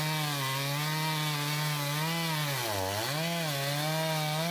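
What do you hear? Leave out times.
Stihl MS 382 two-stroke chainsaw running at high revs while cutting into the base of a large rain tree trunk. Its engine note dips and recovers again and again as the chain bogs down in the wood.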